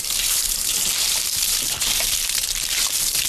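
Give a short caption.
A thin stream of water pouring into standing water in a tank: a steady splashing hiss, speckled with many small pops from bubbles.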